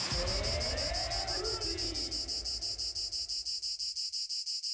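Insects trilling outdoors, a high-pitched chirring that pulses fast and evenly without a break. Over its first two seconds the tail of a whooshing transition effect, with gliding tones and a low rumble, fades away.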